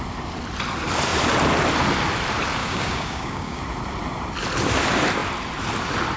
Rivedoux-Plage, France - The bridge beach
Recording of the small waves near the bridge of Ré.